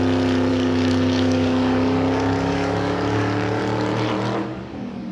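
Racing car engine running at steady high revs, its pitch sinking slightly and the sound fading away over the last second.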